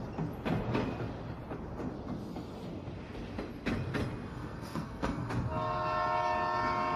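Passenger train running, heard from inside the coach by an open window: a steady rumble of the wheels with irregular clacks over rail joints. About five and a half seconds in, a long, steady multi-tone train horn starts and keeps sounding.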